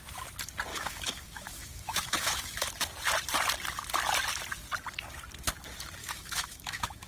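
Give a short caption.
Shallow muddy water sloshing and splashing irregularly as it is scooped and stirred by hand and with a hoe, with many short wet slaps.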